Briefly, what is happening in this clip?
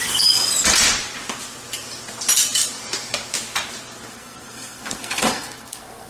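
Household doors being worked: a faint squeak and a couple of knocks as a door is opened.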